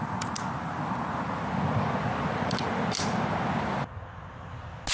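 .22 LR rifle shot, fired with Aguila Interceptor hyper-velocity ammunition, hitting a dog food can. The short, loud report comes near the end, after a stretch of steady outdoor background noise with a few faint clicks and one sharp crack about three seconds in.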